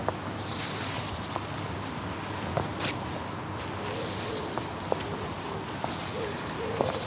Hill Side, Lancaster, UK - Lancaster Priory Walking Meditation
Walking meditation around the churchyard of Lancaster Priory Church. Recorded on a Tascam DR-40 using the on-board microphones (coincident pair) and windshield.
13 August 2017, ~08:00